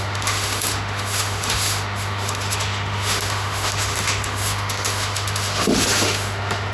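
Plastic wrapping rustling and light taps on cardboard as a wrapped part is handled during unboxing, with one louder thump about five and a half seconds in as it is set down on the cardboard box. A steady low hum runs underneath.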